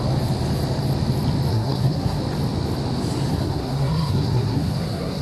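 A faint, steady high-pitched drone over a low hum, unchanging throughout, with no other events.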